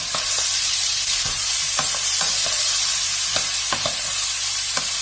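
Diced vegetables sizzling steadily as they fry in a non-stick pan. They are stirred with a wooden spatula that gives about ten irregular light knocks and scrapes against the pan.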